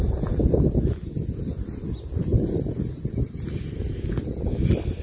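Footsteps on dry grass with wind rumbling on a phone microphone, in an irregular low buffeting.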